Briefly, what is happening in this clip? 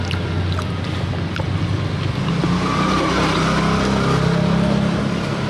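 Road traffic beside a street stall: a steady low rumble.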